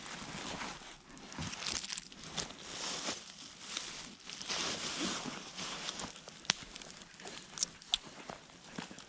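Rustling and crinkling from hands rummaging in a fabric backpack and handling food wrappers, in uneven swells, with a few sharp clicks near the end.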